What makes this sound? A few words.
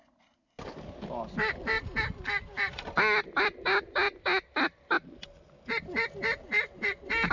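duck calling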